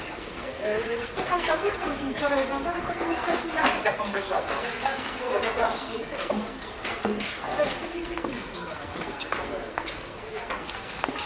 market hall, Torun Poland
sounds from the Torun market halls